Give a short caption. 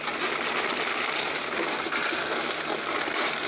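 Gift wrapping paper crinkling and rustling in a steady run of small crackles.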